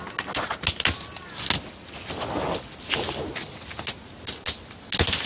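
Sharp snaps and clicks with leaf rustling from a gloved hand pulling and bending a tree's branches and young shoots, irregular, about ten sharp clicks in all.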